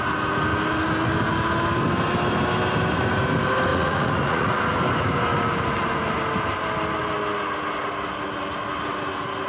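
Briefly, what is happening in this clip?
Sur-Ron X electric dirt bike motor whining while riding.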